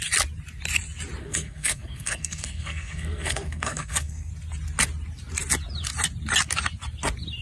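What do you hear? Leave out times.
A hoof pick scraping and prying packed dirt out of a horse's shod hoof.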